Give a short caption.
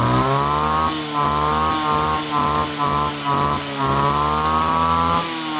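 A STIHL FS2601 brush cutter's 26 cc two-stroke engine is revved hard and loud, over and over.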